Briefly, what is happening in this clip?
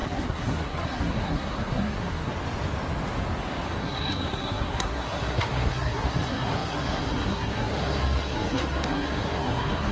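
Steady low outdoor rumble with no distinct events.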